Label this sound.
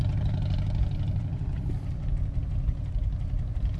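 car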